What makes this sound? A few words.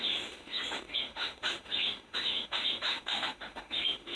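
budgerigar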